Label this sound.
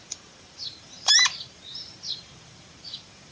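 parakeet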